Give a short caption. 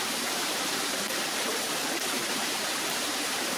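Steady rush of running stream water.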